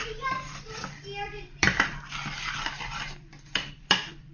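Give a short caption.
A metal spoon scraping and clinking against the sides and bottom of a stainless steel saucepan, stirring a thick chocolate mixture of condensed milk and cocoa powder as it cooks down and thickens.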